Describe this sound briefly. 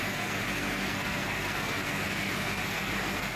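Ventilation fan in a broiler chicken shed running with a steady hum and a rushing noise.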